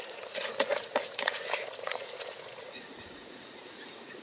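Pot of curry bubbling, with irregular sharp pops and clicks as chopped spring onions drop in. About three seconds in this gives way to quieter outdoor sound with a faint, high, pulsing animal call.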